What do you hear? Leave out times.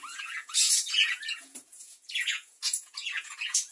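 A flock of budgerigars chattering and chirping, a dense busy warble broken by many short, sharp high calls.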